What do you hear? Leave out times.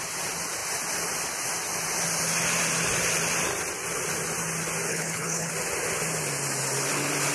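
Jet ski engine running under way, a steady engine note over the rush and splash of water from the hull and wake.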